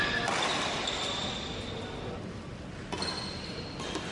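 Badminton rackets striking a shuttlecock during a rally: a sharp smack about half a second in and a lighter one around three seconds, over steady hall noise.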